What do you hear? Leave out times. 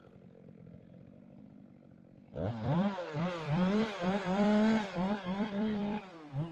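Chainsaw idling faintly.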